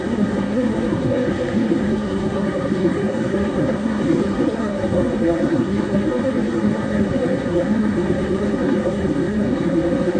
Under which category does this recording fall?
Sound effects > Objects / House appliances